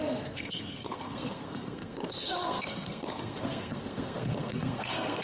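Tennis rally on an indoor court: the ball is struck back and forth by rackets, a sharp pop about once a second.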